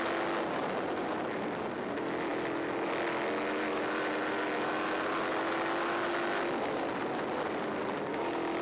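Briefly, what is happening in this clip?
Racing sprint car engine heard from the cockpit at full race pace. Its pitch climbs, falls away briefly and climbs again, over and over: on the gas down each straightaway and off for each turn, lap after lap.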